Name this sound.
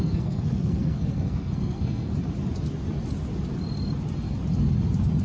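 thunder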